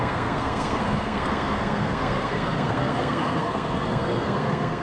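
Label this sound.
tram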